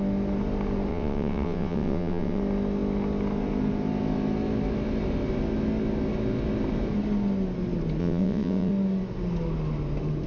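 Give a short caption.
Peugeot 106 Rallye S1's 1.3-litre 8-valve four-cylinder engine, heard from inside the caged race cabin, running hard on track.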